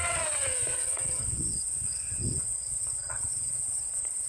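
RC flying wing's motor and propeller whining, its pitch falling as the plane flies past and away, fading out about a second in. A steady high insect chirr, like crickets, runs under it and stays after it fades.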